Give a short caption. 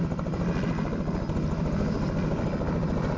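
Light helicopter with a two-bladed main rotor running at full speed, its blades chopping steadily, as it lifts off from the field and climbs away.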